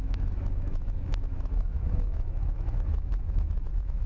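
Car driving, heard from inside the cabin: a heavy low road-and-engine rumble, with a few sharp clicks.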